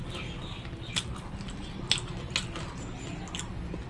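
A person chewing chicken with the mouth, giving a few short wet clicks, over a steady low hum.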